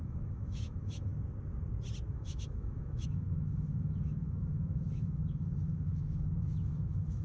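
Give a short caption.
A steady low rumble runs throughout, with scattered short high chirps and clicks.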